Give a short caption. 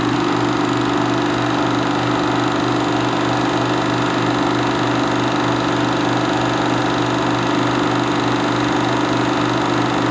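A 16mm film projector running as the reel plays: a loud, steady mechanical drone with a fixed hum and hiss that does not change.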